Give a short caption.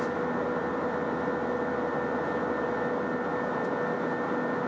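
Jet engine and airflow noise inside the cabin of an Airbus A321 climbing after takeoff: a loud, steady rush with a constant droning hum running through it.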